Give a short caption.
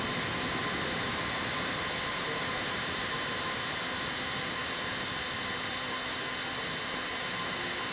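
CNC router spindle running and a 1/32-inch flat end mill carving a maple block.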